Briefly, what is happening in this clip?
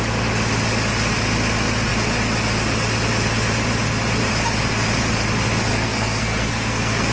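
Truck engine running steadily at idle to drive the truck-mounted hydraulic crane.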